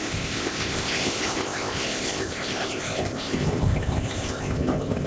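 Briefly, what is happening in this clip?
Steady rushing roar of river water and spray thrown up by an underwater bomb detonation falling back, with wind buffeting the microphone.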